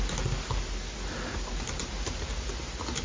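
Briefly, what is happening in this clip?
Typing on a computer keyboard: faint, irregular key clicks, a few of them sharper than the rest.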